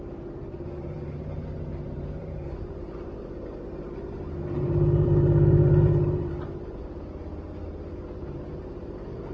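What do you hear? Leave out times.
LG WM3400CW front-load washer in an intermittent spin, its direct-drive motor and drum running with a hum whose tones shift slowly as the drum speed changes.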